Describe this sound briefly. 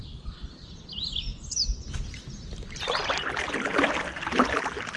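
Birds singing around a lake, short chirps repeating throughout.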